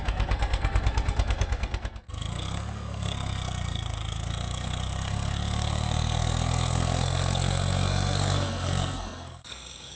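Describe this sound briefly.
Tractor engine running.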